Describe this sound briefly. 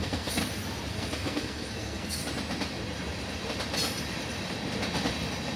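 Freight cars of a passing manifest train, covered hoppers and tank cars, rolling steadily over the rails with a continuous rumble and wheel clatter.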